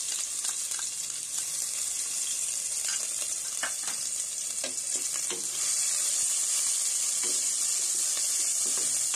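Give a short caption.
Ground ginger-garlic paste sizzling in hot ghee in an enamel pot while being stirred with a wooden spatula: a steady high hiss with light scraping taps.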